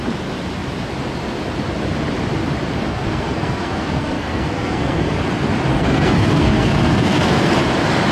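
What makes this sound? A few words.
ocean waves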